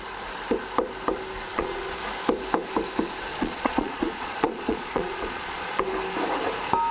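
Onion-tomato masala sizzling in ghee while a wooden spoon stirs and mashes it, knocking against the metal pot in a run of irregular clicks, some ringing briefly. The masala is being fried down until the tomatoes break into a gravy.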